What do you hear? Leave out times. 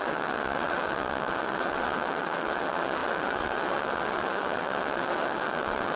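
Steady rush of water from the mountain river and waterfall in the gorge.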